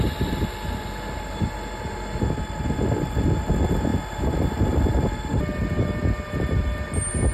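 Metal lathe running while a carbide tool cuts a spinning metal part and then a twist drill in the tailstock chuck bores into its end: a steady machine whine over an uneven, rattling cutting noise. The whine's pitch changes about five and a half seconds in.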